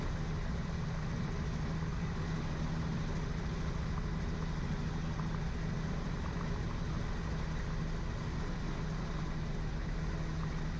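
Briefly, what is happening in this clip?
Rotax 582 two-stroke twin engine of a homebuilt float gyroplane running steadily while it taxis on the water.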